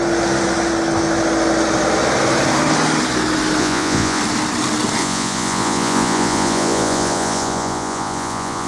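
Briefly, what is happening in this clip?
Road traffic, a van among it, driving across the level crossing as it reopens, with tyre noise over the wet road surface.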